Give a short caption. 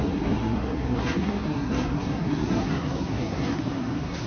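Philippine National Railways passenger train's coaches rolling past alongside the platform.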